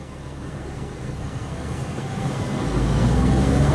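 2009 Smart Fortwo Passion's 70-horsepower three-cylinder engine pulling the car away under acceleration, heard from inside the cabin, the engine note growing steadily louder and rising in pitch.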